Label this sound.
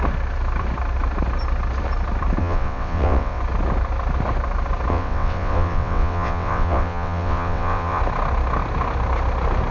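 truck engine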